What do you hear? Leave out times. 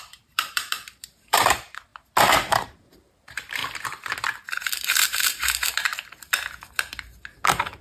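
Velcro-joined plastic toy fruit and vegetables being cut apart with a plastic toy knife: rasping tears as the velcro halves pull apart, mixed with sharp plastic clicks and knocks of the knife and pieces on a plastic cutting board.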